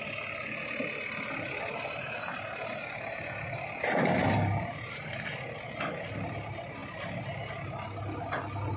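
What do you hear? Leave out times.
JCB backhoe loaders' diesel engines running steadily at work.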